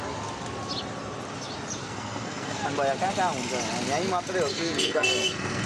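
Street traffic noise, a steady low engine rumble with passing vehicles, under a man talking in the second half. A short high-pitched beep sounds near the end.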